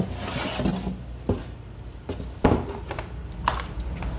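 Workshop handling sounds of a board and tools being set up for cutting: scattered knocks and clicks, the loudest a little over halfway through, with a brief scrape near the start.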